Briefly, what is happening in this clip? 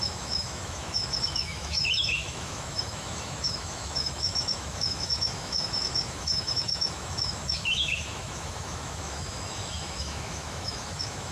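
Forest insects.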